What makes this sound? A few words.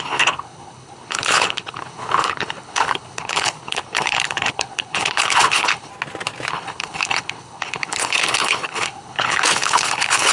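plastic bag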